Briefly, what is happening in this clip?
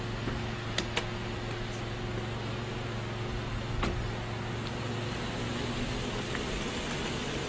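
Car engine running steadily in a parking lot.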